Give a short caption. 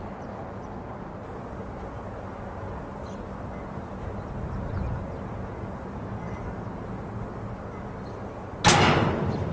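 A standing freight train: a low steady hum with faint chirps above it.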